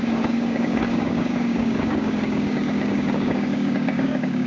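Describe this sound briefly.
Small motorcycle engine of a tuk-tuk running under way, heard from the passenger seat.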